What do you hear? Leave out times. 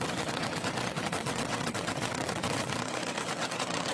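Supercharged nitro-burning engine of an AA/FA fuel altered dragster running steadily in the pits at a cackle: a constant loud, crackling engine sound that neither revs up nor dies away.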